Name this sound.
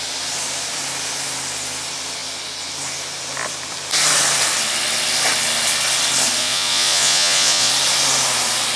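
small engine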